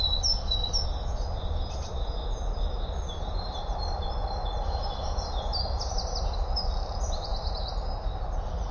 Berlin, NSG Bucher Forst - Bogensee, forest pond ambience
(remote microphone: AOM5024/ IQAudio/ RasPi Zero/ LTE modem)